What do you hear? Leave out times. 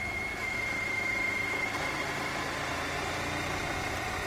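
Suzuki V-Strom DL1000's V-twin engine running steadily as the motorcycle rides along a gravel road.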